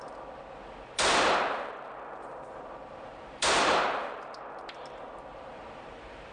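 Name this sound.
pistol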